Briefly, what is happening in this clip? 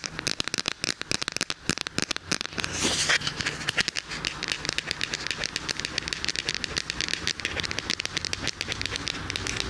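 Rapid fingernail tapping on a thin red plastic light filter held close to a binaural dummy-ear microphone: a dense, fast run of crisp clicks.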